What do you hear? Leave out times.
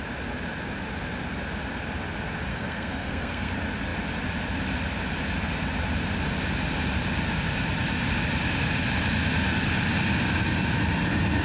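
Union Pacific double-stack intermodal train approaching at speed, the drone of its lead diesel locomotives and the rolling noise growing steadily louder.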